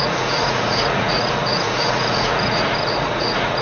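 Crickets chirping steadily, about three short high chirps a second, over a faint steady hiss.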